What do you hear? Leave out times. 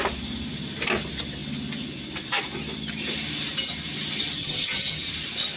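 Raw mango slices sizzling in hot mustard oil in a metal kadai while a metal spatula stirs and scrapes them around the pan, with scattered sharp clicks.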